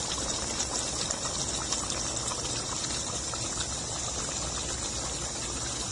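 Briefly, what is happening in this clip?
Pork ribs in a thick soy-based sauce simmering in a pan, bubbling with light pops and ticks.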